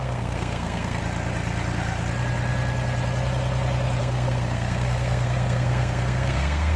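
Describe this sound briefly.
Offroad trial buggy's engine running as the buggy crawls over boulders, its revs rising and falling over and over.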